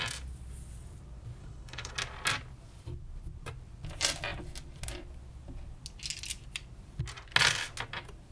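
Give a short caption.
Wiz Dice plastic polyhedral dice clicking and clattering as they are handled and set down on a wooden tabletop, in scattered short bursts.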